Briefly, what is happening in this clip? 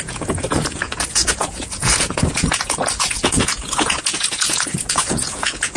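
Close-miked eating: chewing and biting on chicken feet, a dense run of irregular clicks and crackles.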